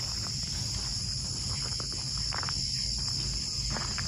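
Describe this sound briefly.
Steady chorus of crickets or similar insects, with scattered soft clicks and knocks.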